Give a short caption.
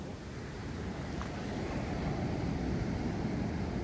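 Ocean surf breaking and foam washing up the sand, a steady rushing that swells and eases with the waves, with wind buffeting the microphone.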